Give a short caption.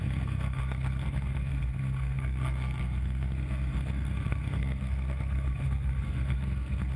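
Small engine of a mini Corvette race car running steadily at speed, heard close from its hood.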